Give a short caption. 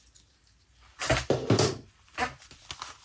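Paper pages being handled and rustled, with scattered small clicks and a few louder knocks.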